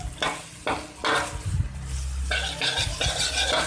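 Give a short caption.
A spatula scraping and knocking against a frying pan as fried octopus and squid are stirred through chili sambal.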